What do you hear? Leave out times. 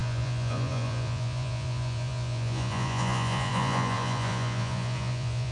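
Bifold hangar door opening on its lift cables, its drive motor humming steadily with a low tone.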